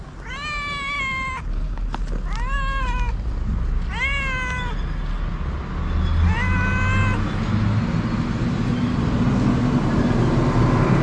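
Stray cat meowing four times, each meow about a second long, rising in pitch at the start and then held. In the second half a low steady noise builds up.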